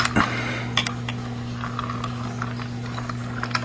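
A short loud rush of noise at the very start, then scattered light clicks and taps over a steady low hum.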